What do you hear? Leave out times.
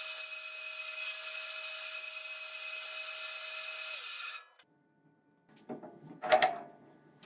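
Metal lathe running, its chuck spinning a workpiece beside the cutting tool.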